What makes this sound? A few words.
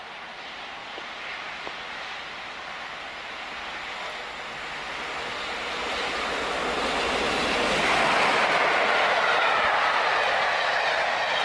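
steam train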